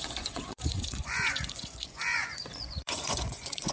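Water from a hand pump pouring into a plastic basket of eggs and splashing on the ground, with two short squawks about a second apart near the middle.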